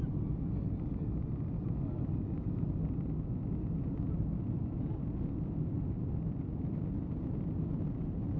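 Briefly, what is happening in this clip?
Steady jet-engine and cabin rumble heard from inside an airliner cabin as it rolls along the runway at low thrust, holding even with no spool-up.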